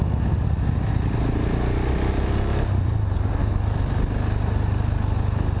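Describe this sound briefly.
KTM 690 Duke's single-cylinder engine running at low revs through an Akrapovic slip-on exhaust with the catalytic converter bypassed, heard from on the bike in slow traffic.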